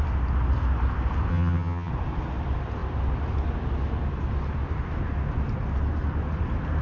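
Steady outdoor street noise dominated by a low rumble, typical of road traffic passing on a wet day.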